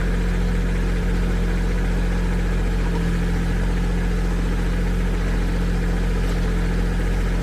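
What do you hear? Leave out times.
Kubota B2601 compact tractor's diesel engine running as it powers the backhoe.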